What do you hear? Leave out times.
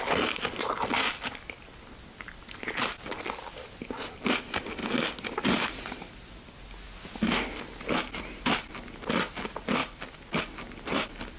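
Crunchy bites and chewing of a chocolate-coated treat: a steady run of crisp crunches and mouth sounds.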